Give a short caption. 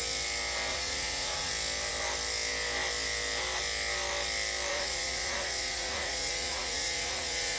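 Electric dog grooming clippers with a #5 blade running steadily, buzzing as they clip a dog's coat.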